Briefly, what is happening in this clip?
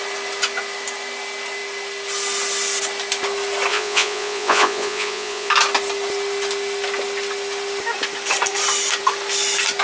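Cordless drill driving screws into the wooden frame and hinges of a folding chair in short runs.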